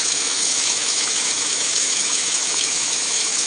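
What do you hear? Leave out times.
Steady rain falling: an even hiss with faint scattered ticks of drops.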